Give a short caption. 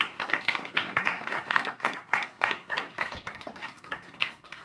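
A small audience clapping.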